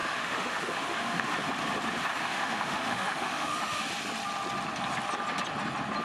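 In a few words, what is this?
bulldozer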